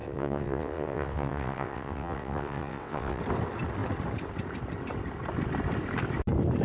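Yamaha motorcycle engine running while riding, a steady rumble with faint regular ticks. About six seconds in, the sound cuts off for an instant and comes back as a louder rush of wind and engine.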